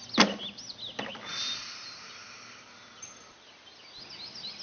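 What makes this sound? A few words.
birds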